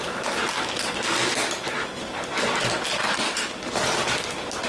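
Scissors snipping through a parcel wrapped in brown packing tape, with the crackle and crinkle of the wrapping as it is cut and handled: an irregular run of sharp clicks and rustles.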